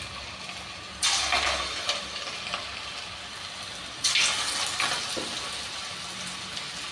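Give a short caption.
Beetroot pakoda batter dropped by hand into hot oil in a kadai.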